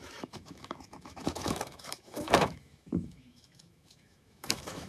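Tape being peeled and pulled off, crinkling and tearing in irregular bursts among small handling clicks, with one louder rip about two and a half seconds in. After a short pause, more dense crinkling near the end.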